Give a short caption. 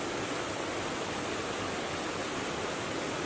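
Mountain stream rushing over rocks.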